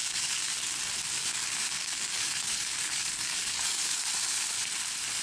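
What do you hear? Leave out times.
Steak sizzling steadily on a hot black iron griddle plate.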